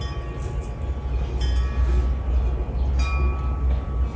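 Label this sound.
setar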